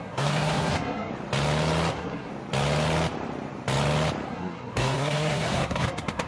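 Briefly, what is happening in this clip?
Sopwith Camel's nine-cylinder rotary engine running just after being hand-propped.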